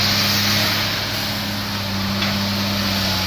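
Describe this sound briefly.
Komatsu PC300 hydraulic excavator's diesel engine running steadily through a dig, swing and dump cycle, its hum shifting slightly in pitch as the load changes. A few faint knocks of coal and rock are heard over it.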